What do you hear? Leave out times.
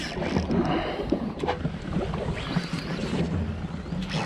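Wind buffeting the microphone over open sea, in uneven gusts, with water washing against a small boat.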